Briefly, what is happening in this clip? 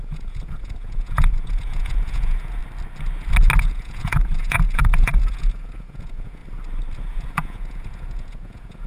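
Trek Remedy 8 full-suspension mountain bike descending fast on a rough dirt and loose-gravel trail: a steady rush of tyre and wind noise, broken by sharp clattering knocks from the bike over rough ground.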